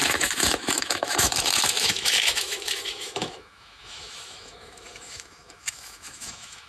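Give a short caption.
Foil trading-card booster pack (Panini Adrenalyn XL Premier League) being torn open and crinkled by hand.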